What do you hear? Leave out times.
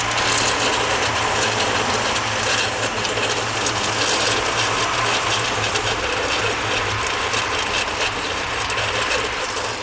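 Hoshizaki IM-95M cube ice maker running: a steady mechanical hum and rattle from inside the machine.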